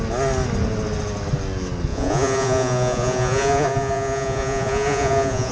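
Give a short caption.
Motocross bike engine heard from on the bike, revving up through the gears and dropping back over and over as it races across rough dirt.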